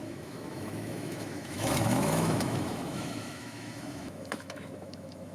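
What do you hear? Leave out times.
Ford F-250 pickup's engine revving in three or four surges as the truck, stuck in snow, tries and fails to pull free.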